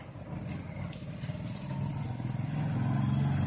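A motor vehicle's engine, a low hum that grows louder toward the end.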